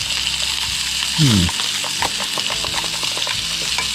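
Fish fillet frying in a pan, with a steady sizzle and frequent small crackling pops of spattering fat. About one and a half seconds in, a short voice-like sound falls in pitch.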